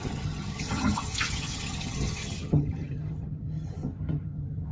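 Bathroom sink tap running, with a few splashes of face rinsing, then shut off a little over halfway through. A thump and two softer knocks follow.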